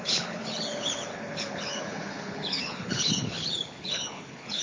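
Small birds chirping, many short, quick high calls overlapping, with a brief low sound about three seconds in.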